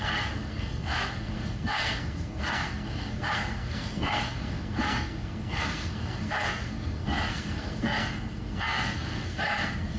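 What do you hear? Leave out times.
A man breathing hard in short, sharp exhalations as he twists through bodyweight Russian twists.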